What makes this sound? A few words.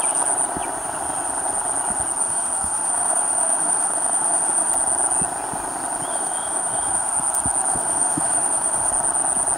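insects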